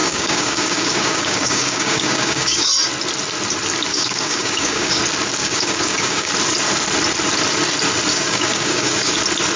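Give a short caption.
Oil sizzling and crackling steadily in a stainless steel frying pan as skewered, panko-breaded mozzarella sticks shallow-fry.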